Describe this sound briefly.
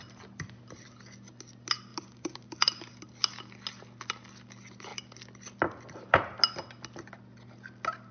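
Metal fork stirring thick batter in a ceramic bowl, its tines clinking and scraping against the bowl in quick, irregular taps. A steady low hum runs underneath.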